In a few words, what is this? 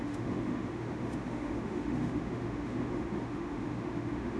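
rat cage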